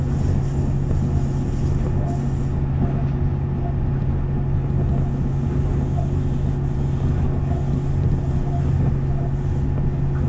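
Tokyo Monorail car running at speed, heard from inside the cabin: a steady, even low drone from the rubber-tyred train travelling along its concrete beam.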